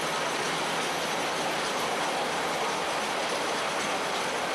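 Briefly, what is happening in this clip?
Motorized gang car running along narrow-gauge track, heard from on board: a steady loud rolling noise of its steel wheels on the rails.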